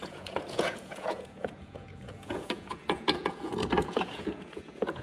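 Hands fitting an LED headlight bulb into a snowmobile's plastic headlight housing: irregular clicks, taps and rubbing of plastic parts, over a faint steady low hum.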